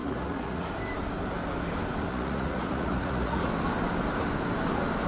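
Steady road traffic noise: cars and a pickup truck driving along a multi-lane road, with tyre and engine noise slowly growing louder.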